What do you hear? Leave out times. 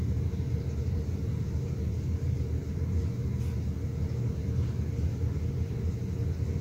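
Steady low background rumble, even throughout, with no distinct sounds standing out.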